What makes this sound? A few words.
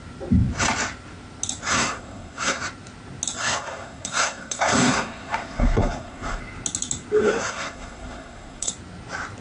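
clicks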